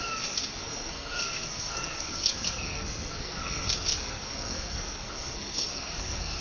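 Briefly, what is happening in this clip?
Forest ambience: a steady high-pitched chirring of insects.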